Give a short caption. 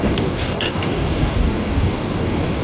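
Steady surf with wind buffeting the microphone.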